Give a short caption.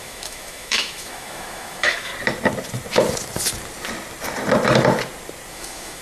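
Irregular small clicks, taps and short scrapes of a screwdriver working screws out of the metal heatsink bracket on a subwoofer plate-amplifier circuit board.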